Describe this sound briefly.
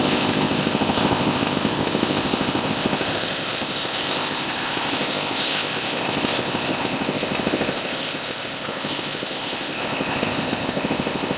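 Sawmill saw running steadily while small mahogany logs are fed through it.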